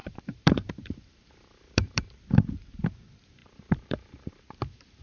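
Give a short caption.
Footsteps crunching and rustling through dry fallen leaves: irregular crunches and sharp crackles with short pauses between them.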